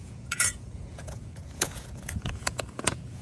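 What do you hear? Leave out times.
Sharp clinks and clicks of a spoon and small containers being handled.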